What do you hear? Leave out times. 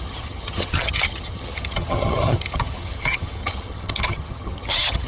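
Light scattered clicks and rattles of small mounting hardware being handled.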